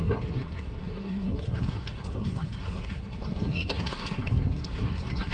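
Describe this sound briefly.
Water sloshing and trickling against the hull of a small boat at sea, over a low continuous rumble.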